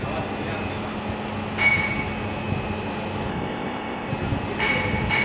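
Roller-cleaning robot running over the fused-silica furnace rollers: a steady mechanical rumble with a low hum, broken by three short, high-pitched metallic squeals, about one and a half seconds in and twice near the end.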